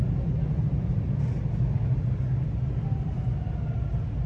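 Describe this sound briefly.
TTC Line 2 T1 subway train decelerating into a station, heard from inside the car: a loud, steady rumble from the wheels and running gear that slowly fades as the train slows.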